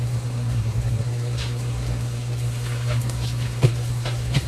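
Milk pouring from a plastic gallon jug into a measuring cup and then into a stainless steel pot of melting butter, over a steady low hum, with two light knocks about three and a half seconds in.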